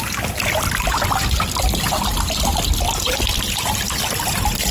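Tiered garden fountain splashing and trickling steadily into its pool.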